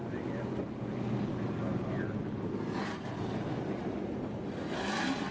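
Engines of several race trucks running at low speed as they circle the oval, with wind noise on the microphone.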